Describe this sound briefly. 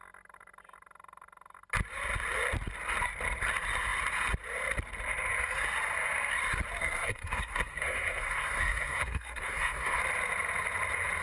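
R/C monster truck heard from a camera mounted on its own chassis.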